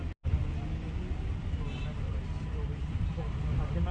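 Steady low rumble of a bus engine and road noise, heard from inside the passenger cabin, with a brief total dropout about half a second in.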